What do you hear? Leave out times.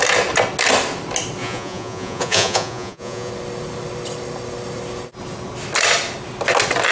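Plastic clicks and clacks from a portable cassette recorder being handled: a cassette being loaded into the deck and the piano-key buttons pressed. The sounds come in several short bursts of quick clicks.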